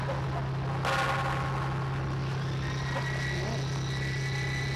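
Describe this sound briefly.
Loud, steady low mechanical drone under a rushing noise.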